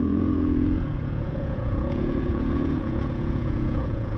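KTM 500 EXC-F dirt bike's single-cylinder four-stroke engine pulling up a loose gravel hill, the throttle opened and eased in turn: strong for the first second, backing off, then pulling again about two seconds in before easing near the end.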